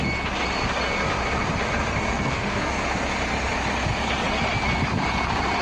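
Fire truck's engine idling, a steady low hum under a constant wash of noise.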